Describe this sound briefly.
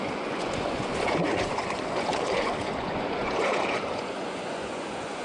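River current rushing steadily.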